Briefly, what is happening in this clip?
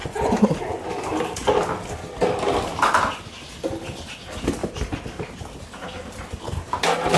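One-month-old Shiba Inu puppies making high-pitched puppy calls in several bursts while they play, with short clicks and knocks scattered between the calls.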